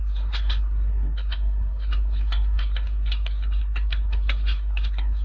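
Computer keyboard being typed on: irregular key clicks, about three or four a second, as a name is entered. A steady low electrical hum runs underneath.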